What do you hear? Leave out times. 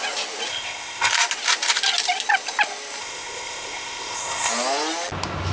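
Plastic fuel pump assembly being handled while a nylon cable tie is threaded around it.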